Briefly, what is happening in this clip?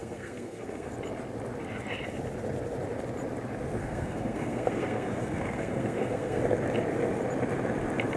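Longboard wheels rolling on rough asphalt.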